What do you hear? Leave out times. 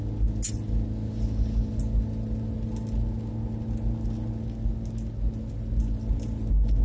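Car cabin noise while driving in the rain: an uneven low road rumble.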